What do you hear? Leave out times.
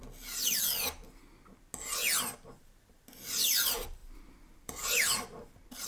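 Kitchen knife blade drawn along a non-abrasive steel honing rod in light alternating passes.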